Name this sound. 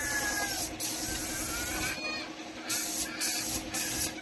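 rooster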